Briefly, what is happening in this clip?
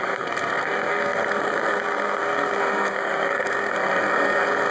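HPI Baja 5T's small two-stroke gasoline engine idling steadily, with the rattle-like noise its owner calls strange and weird.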